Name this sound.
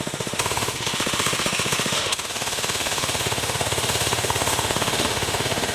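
mini bike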